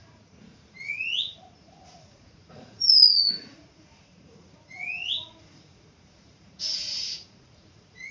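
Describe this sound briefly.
Oriental magpie-robin calling.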